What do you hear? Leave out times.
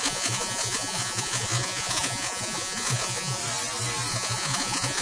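Wood-Mizer LT40 sawmill cutting, its sound slowed to quarter speed into a deep steady hum under an even hiss.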